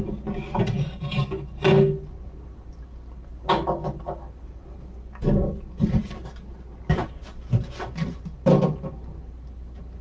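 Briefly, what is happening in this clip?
Kitchen utensils and dishes being handled.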